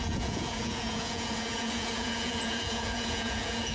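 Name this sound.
freight train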